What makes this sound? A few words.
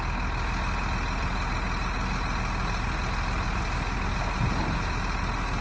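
diesel engine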